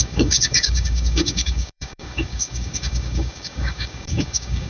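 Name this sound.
marker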